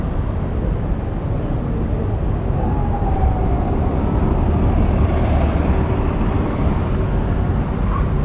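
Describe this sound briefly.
Traffic on a busy city street: a steady din of vehicles running past.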